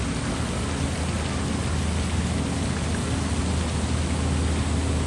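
Steady splashing hiss of water fountains spraying into a pond, with a low rumble underneath.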